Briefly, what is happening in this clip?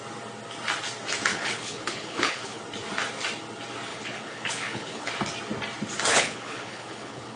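A cat squeezing out through a narrow gap under a wooden board: scattered light clicks, rustles and scrapes as its body and paws brush the board and the wooden floor, over a faint steady room hum.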